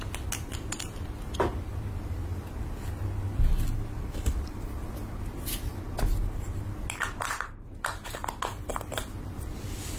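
Close-up handling sounds of slime-making: a plastic spatula scraping foundation makeup from its jar and smearing it on clear slime. Scattered sticky clicks and small scrapes run over a low handling rumble, with a quick cluster of clicks about six and a half to eight and a half seconds in.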